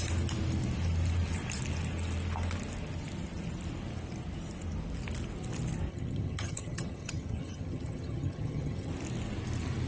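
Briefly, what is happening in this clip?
A few light clinks of a utensil against a dish, over a low steady hum.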